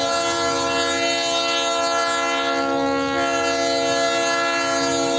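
KCSM diesel locomotive's multi-chime air horn held in one long steady blast, several notes sounding together as a chord, sounded as a warning for the road crossing the locomotive is approaching.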